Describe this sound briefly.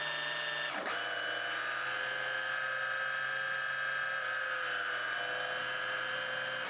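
Small electric motor of a toy RC boat whining steadily.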